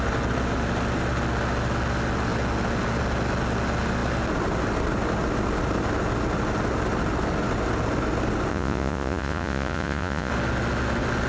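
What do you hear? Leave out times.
A small aircraft engine drones steadily at an even pitch over a rush of air.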